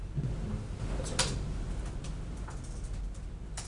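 A few scattered sharp clicks from a laptop keyboard as a command is typed and entered, with the loudest about one and a half seconds in and just before the end, over a steady low hum.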